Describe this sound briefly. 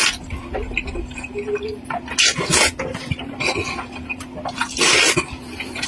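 A man slurping noodles from a pot and chewing noisily.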